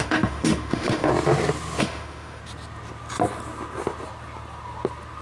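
Sharp knocks and bumps from handling things in a small room: a quick cluster between about half a second and one and a half seconds in, then two single knocks, over a low steady hum.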